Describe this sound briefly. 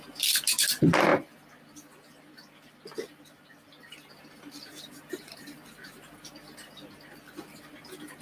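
Hands and a long tool working moss and plant offcuts into a small glass terrarium.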